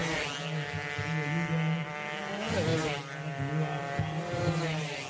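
Racing 120cc underbone motorcycles going by at high revs, one after another, each pass surging and then falling in pitch as the bike goes away.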